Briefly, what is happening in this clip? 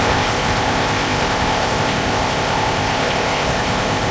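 Road traffic at an intersection: vehicle engines running and tyre noise as cars and a van move off slowly, a steady low rumble throughout.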